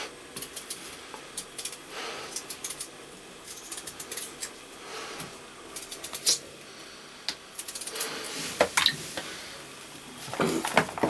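Potatoes being peeled by hand with a small vegetable peeler: irregular scraping and clicking, with light knocks of peeler and potatoes against a plastic tub.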